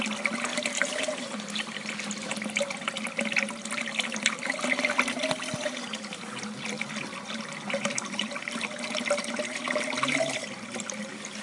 The sound of the well on St Stephans day 2021. Water flows from the basin and is channeled into a stream. In the past a chapel was built over the well which is a spring located below giants hill.
England, United Kingdom, December 2021